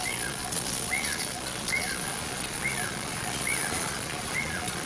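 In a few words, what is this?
animal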